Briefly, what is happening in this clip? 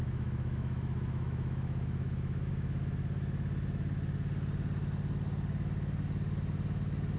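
Triumph parallel-twin motorcycle engine and exhaust pulling steadily while riding, heard from the saddle.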